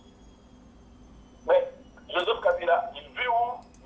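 A short stretch of speech heard over a telephone line, thin and band-limited, starting about one and a half seconds in after a faint hiss, in a few quick bursts of syllables.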